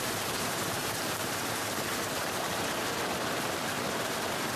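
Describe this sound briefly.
Heavy rain pouring down on pavement and streets: a steady, dense hiss.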